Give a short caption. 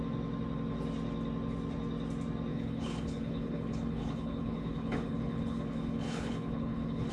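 Steady low mechanical hum with a few fixed tones in a small room. Over it come scattered brief soft noises from the dog at the other side of the closed door.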